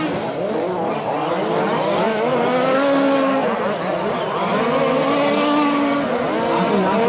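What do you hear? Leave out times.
Radio-controlled short-course race trucks running laps, their motors' pitch rising and falling over and over as they speed up and slow down around the track.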